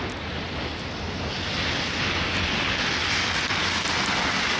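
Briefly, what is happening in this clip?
A car approaching on a snow-covered street.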